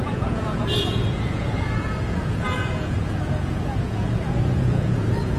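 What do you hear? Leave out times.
Street traffic and running vehicle engines with a low, steady rumble, under a background babble of voices.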